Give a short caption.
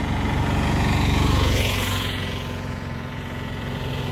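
A motor vehicle drives past close by on the road.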